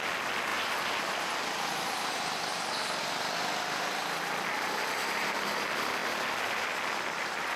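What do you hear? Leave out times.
Go-kart running around the track, heard from onboard: a steady engine drone mixed with running noise.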